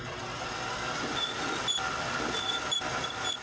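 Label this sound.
metal lathe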